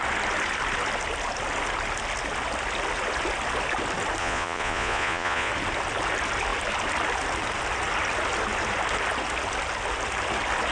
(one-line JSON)
{"title": "Utena, Lithuania, spring river", "date": "2021-03-19 16:50:00", "description": "standing at the spring river flow. recorded with Sennheiser Ambeo headset.", "latitude": "55.51", "longitude": "25.59", "altitude": "100", "timezone": "Europe/Vilnius"}